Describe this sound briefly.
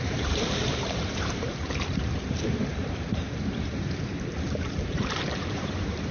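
Steady wind rumbling on the microphone by a calm river, with a few brief knocks and rustles scattered through it.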